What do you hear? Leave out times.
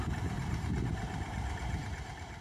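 Paint sprayer's motor running steadily, with irregular low rumbles over it.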